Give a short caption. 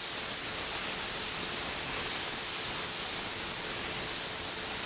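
High-pressure washer spraying: a steady, even hiss of water jet with a faint machine hum underneath.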